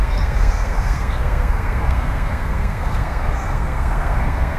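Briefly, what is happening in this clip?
A steady low rumble with a few faint, high bird chirps scattered through it.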